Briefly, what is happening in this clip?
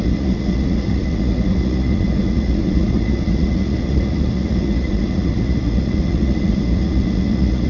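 Boeing 757-200's Rolls-Royce RB211 turbofans idling while the aircraft stands still, heard inside the passenger cabin: a steady low rumble with a thin, unchanging high whine.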